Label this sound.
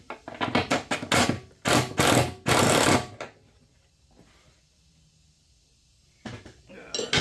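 impact driver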